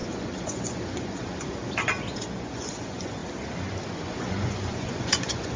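A few short, faint clicks of a metal spoon against a ceramic bowl over steady background noise: one at the start, one about two seconds in and one after five seconds.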